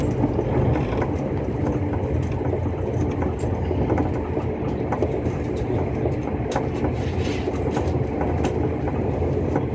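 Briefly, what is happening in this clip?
Öresundståg electric multiple unit heard from inside the carriage while running through a tunnel: a steady rumble of wheels and running gear on the rails, with occasional short clicks.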